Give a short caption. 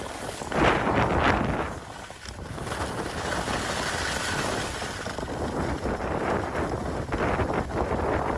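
Wind rushing over the microphone with skis scraping and hissing over packed snow during a ski run.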